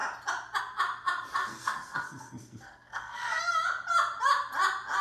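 Parrot in its cage calling: a rapid run of short, clucking calls, several a second, for the first half, then longer wavering calls.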